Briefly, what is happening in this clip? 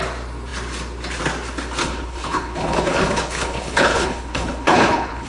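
Kitchen clatter: a series of sharp knocks and bangs, like drawers or cupboard doors shutting and things being handled.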